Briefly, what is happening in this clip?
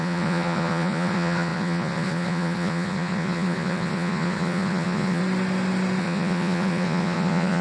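Panasonic inverter microwave oven running: a steady electrical hum with fan noise.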